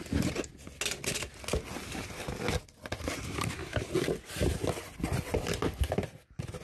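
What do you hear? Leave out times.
Cardboard shipping box being opened: packing tape slit and torn, cardboard flaps scraped and rustled open, with many small knocks and clicks as the box is handled.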